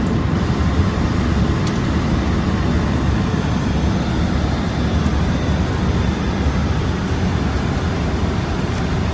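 Steady low rumble of cabin noise inside an Airbus A380-800 on the ground, the engines and air-conditioning running at an even level with no rise in pitch.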